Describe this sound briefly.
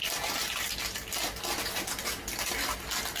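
Plastic sweet wrapper crinkling and rustling in the hands as it is worked at and pulled to get it open, with irregular small crackles throughout.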